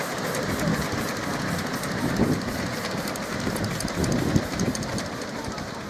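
A miniature railway passenger train rolling past on its track, its wheels clicking quickly and steadily over the rail joints with a few low thumps. It fades as the train moves away.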